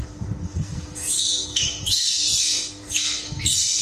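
A baby macaque screaming: a run of about six shrill, piercing cries in quick succession, starting about a second in, the distress crying of a frightened infant monkey.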